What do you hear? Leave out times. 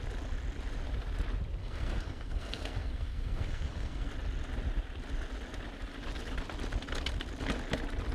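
Wind buffeting an action camera's microphone while a mountain bike rolls fast down a rough dirt trail: a steady low rumble with scattered clicks and knocks from the tyres and bike over rocks.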